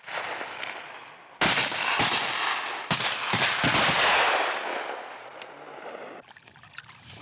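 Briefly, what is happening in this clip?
Shotguns fired at flying ducks.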